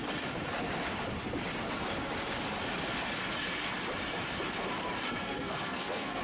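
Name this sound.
train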